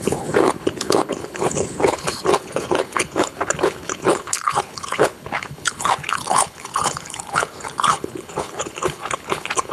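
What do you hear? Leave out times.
Close-miked eating: crunchy bites and steady chewing of spicy kimchi pasta and a firm yellow side dish, crisp crackles running on without a break.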